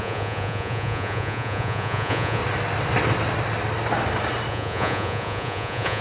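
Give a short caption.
Hitachi EX200 hydraulic excavator working at a distance during land clearing.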